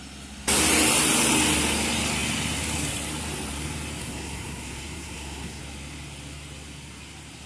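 A vehicle sound from very close by: a sudden loud rush of noise with engine hum beneath it, starting about half a second in and slowly fading over the next several seconds.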